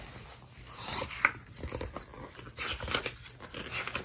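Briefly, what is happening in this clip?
Paper rustling as a hardcover picture book is handled and its pages turned, in short, faint crinkly bursts.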